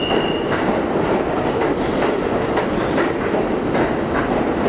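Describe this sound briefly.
R160 subway train moving close past the platform as it pulls out of an underground station, a steady rumble of cars and wheels.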